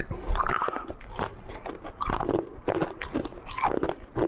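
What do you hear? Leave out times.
Chunks of purple-coloured ice being bitten and crunched between the teeth: a quick, irregular series of sharp, brittle crunches as the ice breaks up while chewing.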